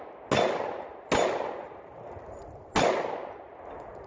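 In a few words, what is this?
pistol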